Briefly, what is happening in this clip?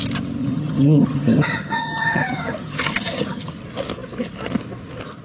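Crunchy pork chicharon being bitten and chewed, with a couple of short falling vocal groans from the eaters.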